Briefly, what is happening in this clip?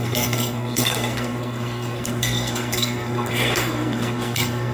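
Metal spoons clinking against glass bowls and plates while eating, in scattered separate clicks.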